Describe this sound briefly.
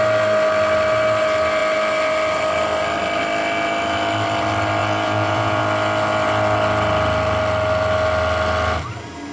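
Tormach PCNC 1100 mill running, its spindle giving a steady whine while a thread mill cuts an internal thread in a brass ring.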